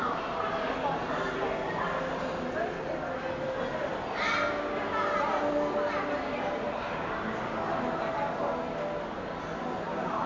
general ambient of Shangai train station